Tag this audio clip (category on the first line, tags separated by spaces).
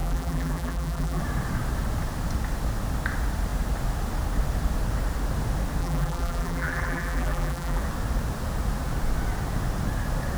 Soundscapes > Nature
artistic-intervention sound-installation raspberry-pi Dendrophone alice-holt-forest modified-soundscape natural-soundscape nature field-recording phenological-recording soundscape data-to-sound weather-data